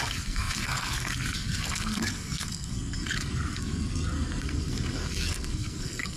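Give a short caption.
Steady wind rumble on the microphone.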